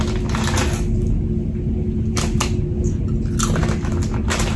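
Crinkling of a foil Doritos chip bag as a hand reaches in for a chip, in short irregular rustles.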